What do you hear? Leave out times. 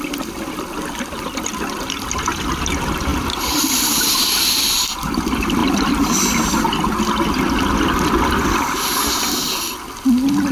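Scuba diver breathing through a regulator underwater: a short hiss on each inhale.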